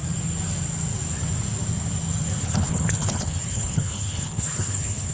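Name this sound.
water splashing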